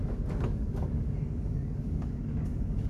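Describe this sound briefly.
Tram running along the track, heard from inside the passenger car: a steady low rumble with a few short clicks and knocks.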